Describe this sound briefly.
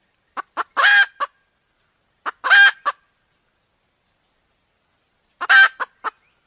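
Hen junglefowl calling.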